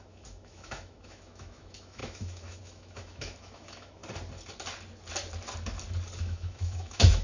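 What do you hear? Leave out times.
A cardboard trading-card box is opened and its foil packs are handled on a table: scattered rustles and clicks, with a few knocks.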